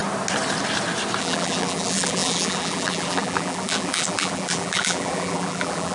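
Wooden stick stirring casting resin in a clear plastic cup: faint scraping, then a quick run of sharp clicks of the stick against the cup about four seconds in.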